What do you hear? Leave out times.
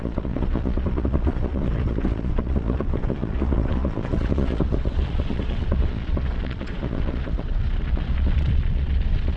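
Steady wind rumble and buffeting on the microphone of a camera carried on a moving bicycle.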